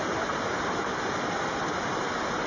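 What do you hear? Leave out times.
Steady heavy rain falling, a dense even hiss with scattered drop patters.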